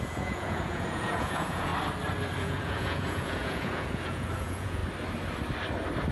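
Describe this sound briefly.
Jet engines of two twin-engine fighter jets flying a formation display pass: a steady roar with a low rumble and a faint whine sliding slowly down in pitch.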